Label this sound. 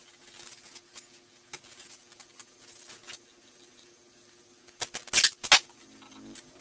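duct tape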